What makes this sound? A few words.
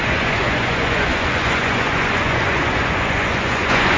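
floodwater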